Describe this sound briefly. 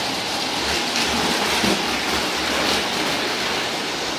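Model electric train running around its metal track, a steady whirring rumble of motor and wheels on the rails with a few faint clicks.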